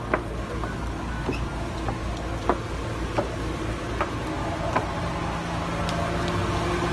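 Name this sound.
footsteps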